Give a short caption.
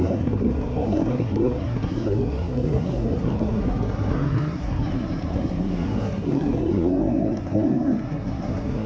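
Enduro dirt bike engine heard from on the bike, revving up and down again and again as it is ridden along a dirt trail.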